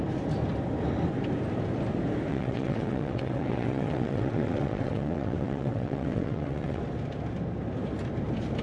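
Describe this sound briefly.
Peterbilt 362 cabover's Caterpillar 3406B diesel engine running at highway speed, heard from inside the cab over road and wind noise.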